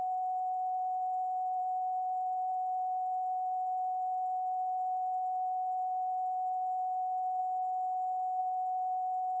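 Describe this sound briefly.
A steady, unbroken mid-pitched sine-wave tone from a 'protection frequency' meditation track, with a soft noisy wash around the same pitch and a faint, very high steady tone above it.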